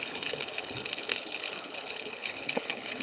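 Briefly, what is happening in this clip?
Slow breathing through a scuba regulator underwater.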